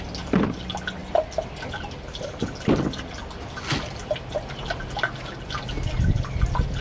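Handling of a cardboard shoe box and a leather trainer: two sharp knocks, as the box is closed and the shoe set down on its lid, among small scattered taps and clicks. A low rumble builds near the end.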